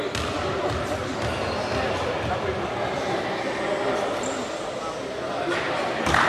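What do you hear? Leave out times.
A basketball game in a large gym: the ball is dribbled on the hardwood floor while players and spectators call out, with the sound echoing around the hall.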